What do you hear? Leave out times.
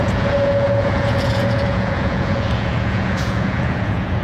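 Steady motor-vehicle and traffic rumble.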